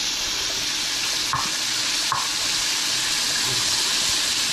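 Chunks of longnose gar sizzling steadily in butter in a hot skillet, with two sharp clicks of the spatula against the pan about one and a half seconds in and a moment later as the pieces are moved.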